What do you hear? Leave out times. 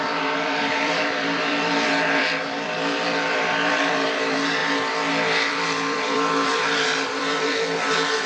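Racing boats' inboard engines running flat out.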